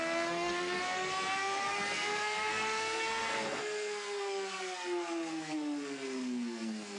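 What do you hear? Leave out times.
2011 Kawasaki ZX10R's inline-four engine making two long full-throttle dyno pulls.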